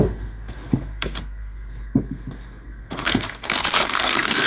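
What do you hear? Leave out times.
Foil-lined blind-box bag being torn open and crumpled by hand: dense crinkling and tearing in irregular bursts with short pauses.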